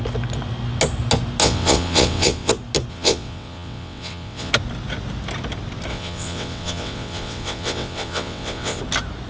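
A socket ratchet clicks in a quick, even run of about nine clicks, roughly three a second, as the car battery's terminal clamp is tightened back on. After that come scattered faint clicks and ticks from a screwdriver working at the radio in the dash.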